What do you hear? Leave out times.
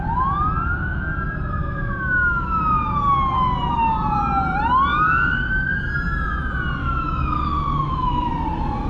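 Fire truck sirens.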